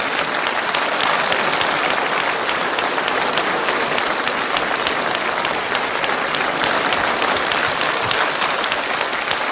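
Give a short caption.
A large audience applauding.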